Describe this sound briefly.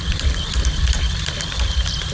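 Spinning reel being cranked to retrieve a lure, giving irregular light clicks and ticks, over a steady low rumble of wind on the microphone.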